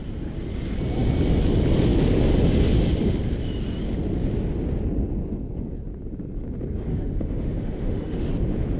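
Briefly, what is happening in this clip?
Rushing wind buffeting a camera microphone on a tandem paraglider in flight.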